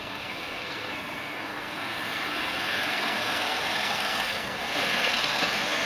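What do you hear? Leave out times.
A small motor vehicle driving past.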